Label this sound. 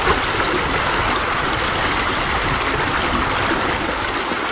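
running water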